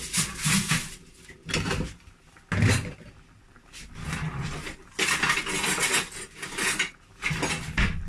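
Aluminium foil crinkling and rustling in bursts as it is handled over a baking tray, with a few sharp knocks of metal kitchenware, about two and a half seconds in and again near the end.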